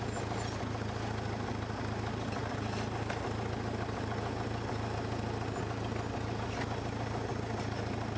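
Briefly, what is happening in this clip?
Light aircraft's carbureted piston engine running at low power while taxiing, heard inside the cockpit as a steady, unchanging low hum.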